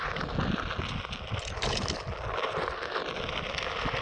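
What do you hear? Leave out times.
Onewheel Pint electric board rolling over a dirt trail: steady tyre and motor rushing noise with scattered ticks from the ground, and wind buffeting the microphone.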